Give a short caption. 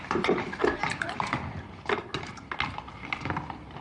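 Many spoons clattering and scraping in bowls, a fast irregular run of clicks and knocks, as a table of boys eat their porridge.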